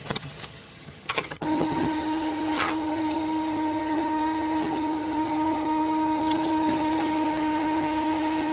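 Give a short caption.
A few clicks and knocks.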